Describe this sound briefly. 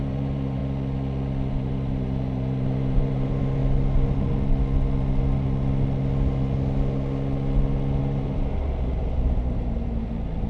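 Yamaha Tracer 9 GT's three-cylinder engine running as the motorcycle is ridden, with wind rush on the microphone.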